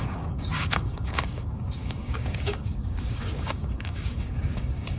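Handling noise of an Apple Magic Trackpad 2 and its paperboard box: light clicks, taps and scrapes as the trackpad is slid back into the box, a few sharp ticks scattered through, over a low steady rumble.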